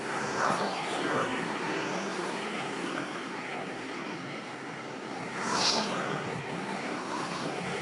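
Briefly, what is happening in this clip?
Road traffic passing close by, mostly motorcycles and scooters with some cars: a steady traffic noise with vehicles swelling past.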